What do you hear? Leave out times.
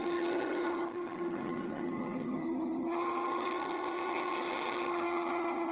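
Steam locomotive chime whistle blowing one long, steady blast, several tones sounding together as a chord.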